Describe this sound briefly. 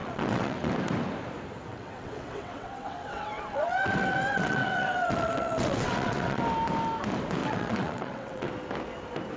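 A fireworks salute with shells bursting overhead in a long run of bangs, and the voices of a crowd of onlookers heard among them, loudest in a few drawn-out shouts.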